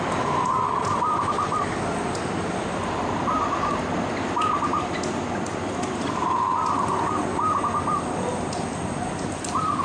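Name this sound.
dove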